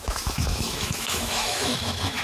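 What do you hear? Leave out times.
Handling noise in a snake terrarium: scattered light knocks, clicks and rustles as a hand moves a plastic flowerpot over the substrate, ending on a louder thump.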